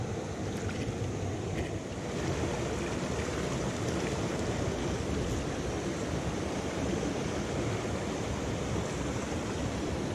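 Steady rushing of a small rocky moorland stream, water tumbling over stones and a little cascade, growing slightly brighter about one and a half seconds in.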